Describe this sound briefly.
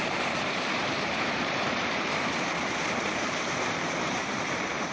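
Steady rush of water from the Manavgat Waterfall at a much-reduced flow with the dam gates closed, a single jet spilling from the rock ledge into the pool.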